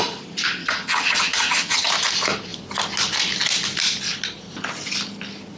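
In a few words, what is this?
clatter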